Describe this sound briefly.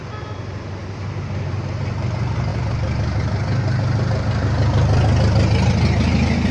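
A school bus drives through standing water on a flooded street.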